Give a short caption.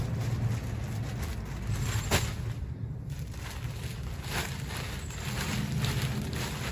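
Wood mulch being poured from a plastic bag and spread by hand: continuous rustling, crinkling and scattering.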